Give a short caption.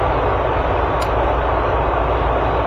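Steady road and engine noise heard from inside a pickup truck's cab while cruising at highway speed.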